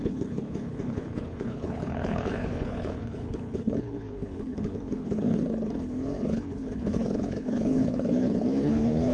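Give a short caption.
Four-wheeler (ATV) engine under way, revving up and easing off again and again, its pitch rising and falling with each run of throttle.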